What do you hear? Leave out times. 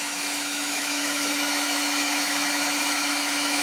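Metal lathe running, spinning a long steel shaft held between the chuck and a tailstock centre.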